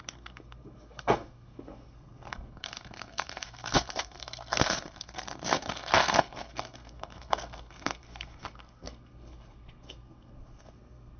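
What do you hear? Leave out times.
Plastic wrapping and a sealed trading-card pack being torn open and crinkled by hand, with a few sharp clicks from the cardboard box.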